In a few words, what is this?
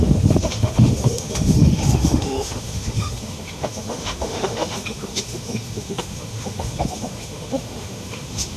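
chicken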